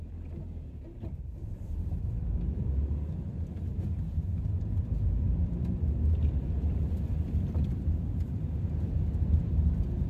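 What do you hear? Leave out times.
Car driving noise heard from inside the cabin.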